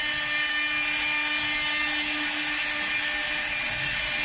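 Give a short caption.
CNC wood lathe cutting a square wood blank: the spindle runs with a steady whine over the noise of the cutter in the wood.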